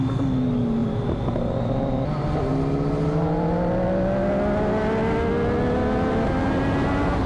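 Sport motorcycle engine heard from the rider's seat. The revs fall for about the first second, then the engine pulls again and its pitch climbs steadily for about five seconds under acceleration, with wind noise throughout.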